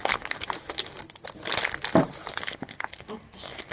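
Wrapping paper crinkling in irregular crackles as its corners are folded in by hand around a ball. One crackle about halfway through is louder than the rest.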